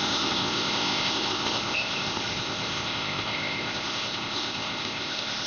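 Wood lathe running steadily, spinning a turned wooden spindle while it is sanded by hand, with a constant motor hum.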